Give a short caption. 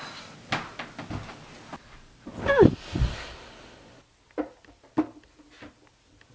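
Door and movement noises: a few knocks and clicks as a door is handled.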